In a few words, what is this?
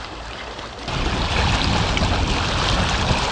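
lake waves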